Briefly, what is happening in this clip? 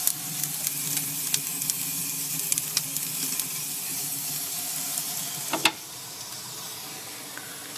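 Steam hissing from the boiler fittings of a small coal-fired model steamboat while it raises steam.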